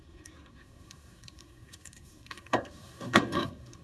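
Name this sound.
ratchet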